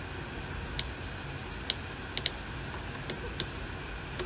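Computer mouse clicks and scroll-wheel ticks: about eight faint, sharp clicks at irregular intervals over a low room hum.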